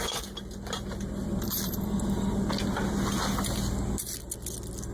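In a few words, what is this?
keys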